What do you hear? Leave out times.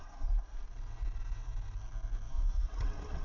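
Axial SCX24 micro RC crawler's brushless motor and drivetrain running at crawling speed as it climbs, its tyres scraping over the rock.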